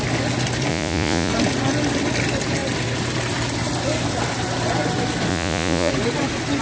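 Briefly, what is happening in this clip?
Water running and trickling through live seafood tanks over a steady low pump hum, with a murmur of voices in the background.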